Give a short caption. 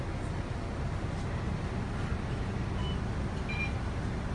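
Volvo B9TL double-decker bus running, heard from inside the passenger cabin as a steady low engine and drivetrain rumble. A few short, faint high chirps come at irregular moments.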